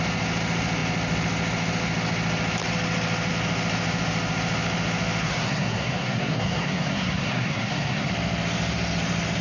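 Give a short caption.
Telescopic boom lift's engine running steadily.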